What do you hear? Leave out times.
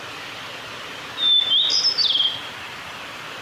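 Male blue-and-white flycatcher singing: three loud phrases of clear high whistles that end in quick rapid notes.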